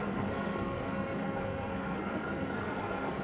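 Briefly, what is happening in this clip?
PET pelletizing line running: the extruder's motors and machinery make a steady loud hum and hiss with several steady tones.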